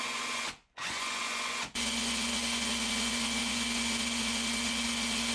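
Harbor Freight Earthquake cordless impact wrench running free with no load. It makes two short trigger bursts, then about one and a half seconds in starts a steady run with an even motor whine, spinning too freely for the hammer mechanism to strike. The freshly rebuilt wrench is being run up so its speed can be measured.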